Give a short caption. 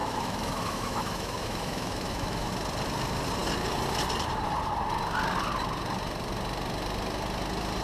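Go-kart engine running hard, heard from onboard with heavy wind noise on the microphone.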